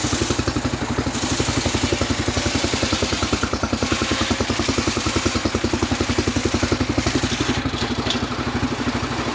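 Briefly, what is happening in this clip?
A homemade engine-driven table circular saw running steadily as a rain tree log is fed through the blade. The engine's even chugging runs under the blade's high cutting noise, which swells and eases several times as the log advances.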